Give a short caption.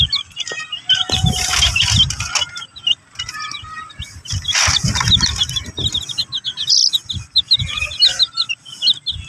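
A flock of baby chicks peeping continuously in quick, high, short notes. Several short bursts of low noise cut in.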